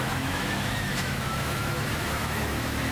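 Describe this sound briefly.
Steady street traffic: vehicle engines running close by as a continuous low hum.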